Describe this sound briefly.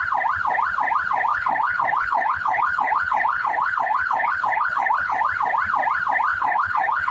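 Australian police car siren in yelp mode.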